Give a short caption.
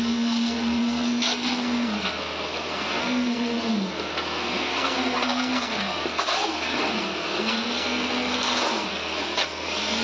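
An engine-driven machine runs steadily.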